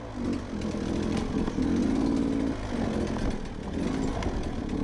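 Sherco 125 dirt bike engine revving up and down as it is ridden over rough trail, with the throttle rolled off briefly near the start and twice more in the second half.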